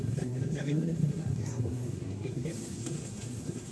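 A motorcycle engine idling close by, a steady low rumble, with background voices and small metallic clicks of utensils against a metal bowl.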